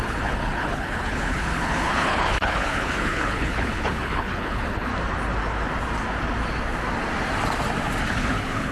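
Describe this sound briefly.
City street ambience.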